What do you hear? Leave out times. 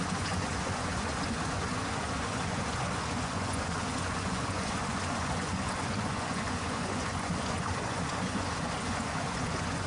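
A small stream running over rocks: a steady, even rush of water.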